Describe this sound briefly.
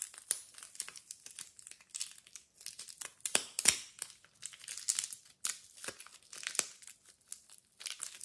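Thin plastic wrapper crinkling and soft clay tearing as blue modelling clay is squeezed out of its packet and pulled apart by hand.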